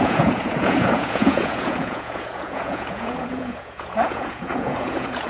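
Water splashing around a man's legs as he wades through a shallow, rocky river, over the steady rush of the stream. The splashing is loudest in the first two seconds, then settles.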